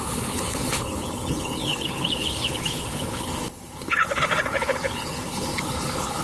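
Wild turkey tom gobbling: a rattling gobble about two seconds in, then another, louder call about four seconds in.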